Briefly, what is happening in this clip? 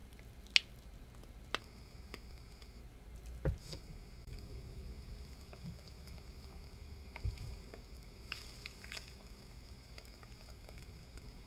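A silicone spatula scraping and knocking thick choux dough around a stainless steel bowl, and a plastic piping bag crinkling loudly as it is handled.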